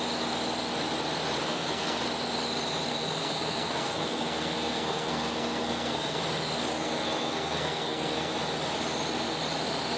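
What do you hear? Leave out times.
Cessna 150's four-cylinder Continental O-200 engine and propeller running steadily in cruise flight, heard from inside the cabin together with the rush of the airflow.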